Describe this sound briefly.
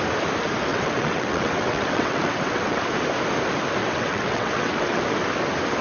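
A tall waterfall: the steady, unbroken rush of a large volume of falling water.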